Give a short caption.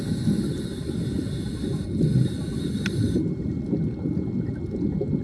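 Underwater recording of a scuba diver breathing through a regulator: a steady low rumble of water.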